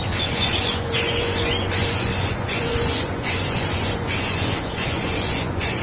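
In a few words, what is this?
spray can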